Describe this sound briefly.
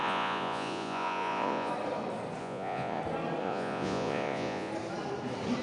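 Table tennis ball clicking on paddles and the table in quick rallies, over steady chatter in a large, echoing hall.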